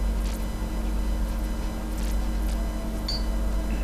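Steady low electrical hum under faint, soft swishes of a paintbrush laying a watercolour wash on paper, about one stroke a second, with a single light click near the end.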